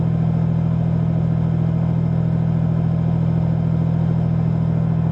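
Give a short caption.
Tank engine running steadily: a loud, low, even drone that holds the same pitch throughout, with no clanks or changes in speed.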